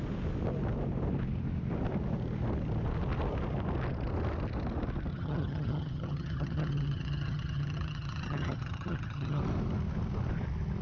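Yamaha WR250X single-cylinder four-stroke engine running steadily at cruising speed, heard from on the bike with wind rushing over the microphone. The engine note grows stronger near the end.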